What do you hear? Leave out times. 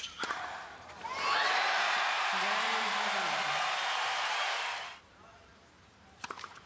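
Tennis rallies on a hard court: rackets striking the ball and the ball bouncing, a run of sharp pops throughout.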